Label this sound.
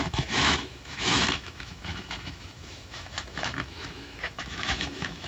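fabric rustling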